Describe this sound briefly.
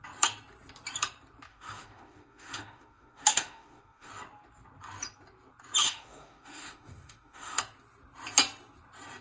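Tubing cutter being turned around a copper pipe.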